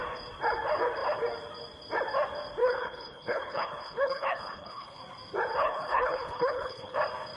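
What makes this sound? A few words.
dog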